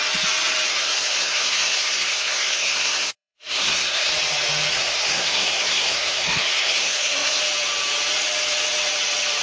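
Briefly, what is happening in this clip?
Angle grinder with a sanding disc running steadily against wood, its motor whine under the continuous grinding of the disc on the grain as a wooden block is shaped.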